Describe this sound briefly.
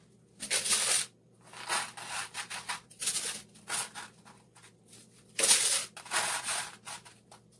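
Small stones being poured from a plastic jar and pushed around by hand on a painted canvas.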